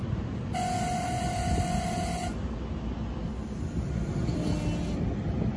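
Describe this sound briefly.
NJ Transit multilevel passenger coaches passing at speed: a steady rumble and clatter of steel wheels on the rails.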